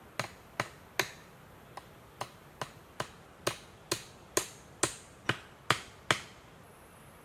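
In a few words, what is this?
chopping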